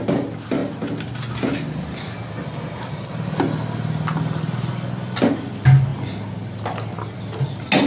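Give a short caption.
Light clinks and knocks of a steel plate and serving spoon as food is dished out.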